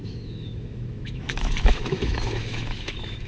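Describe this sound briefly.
Water splashing beside a kayak as a large northern pike held in lip grips moves in the water.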